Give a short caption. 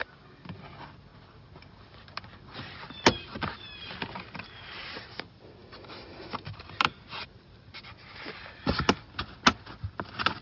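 Scuffing and rubbing of a molded all-weather rubber floor mat being worked into place over the floor's retention clips, with several sharp clicks and knocks.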